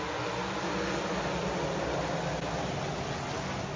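A pack of winged sprint cars racing on a dirt oval, many V8 engines at high revs blending into one loud, steady wall of engine noise.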